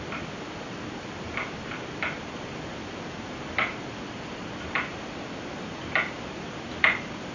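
Switching relays clicking as the computer-driven light bars' lamps change, about nine single sharp clicks at uneven intervals, the later ones louder, over a steady hiss.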